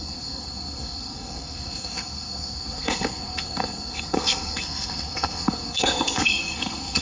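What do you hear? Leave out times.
Tennis ball being hit with rackets and bouncing on a hard court.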